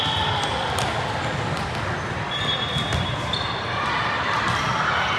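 Busy indoor volleyball gym: scattered ball thuds and slaps from play, with background voices echoing in the hall. A high steady tone sounds for a second or so near the start and again around the middle.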